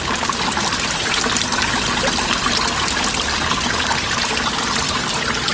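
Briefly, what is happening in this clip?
Small waterfall splashing over rocks into a pool, a steady rush of water heard close up.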